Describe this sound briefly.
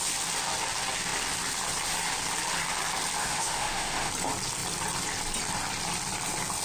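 Sliced onions sizzling steadily as they fry in hot mustard oil in a kadai, with a steel spatula stirring and now and then clicking against the pan.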